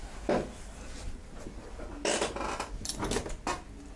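A few light knocks and clinks, about five in all: the loudest about half a second in and just after two seconds, then three quicker ones near the end.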